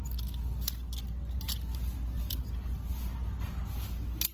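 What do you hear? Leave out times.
Plastic clothes hangers clicking and scraping along a metal rack rail as garments are pushed aside one after another, in quick irregular clicks.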